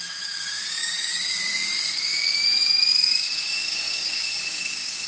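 The small electric motors of a homemade twin-rotor model helicopter whining as both rotors spin, the pitch rising steadily as the throttle is pushed up. The whine drops away right at the end as the motors are throttled down.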